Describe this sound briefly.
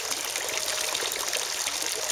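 Steady trickling and splashing of running water in a garden koi pond.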